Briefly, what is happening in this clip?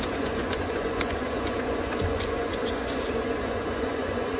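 Pen writing on paper.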